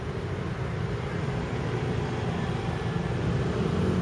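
Steady rumble of motor-vehicle engines and city street traffic, with a low engine hum and no distinct single event.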